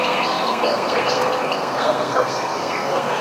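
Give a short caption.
A bird singing a run of short, repeated high chirps over faint outdoor background noise.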